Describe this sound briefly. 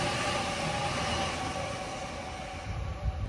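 A train running past.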